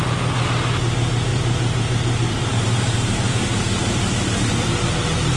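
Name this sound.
diesel engine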